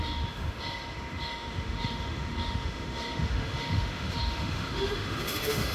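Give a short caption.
Railway level crossing warning bells ringing in a steady repeating pattern while the crossing is activated.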